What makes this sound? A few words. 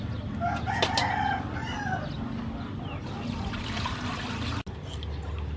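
fish scaling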